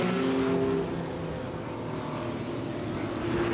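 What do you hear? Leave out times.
Porsche 911-family racing cars (935, Carrera RSR, 911 GT1), each with a flat-six engine, passing one after another at speed. The engines climb in pitch as they accelerate and drop sharply as each car goes by, several times over.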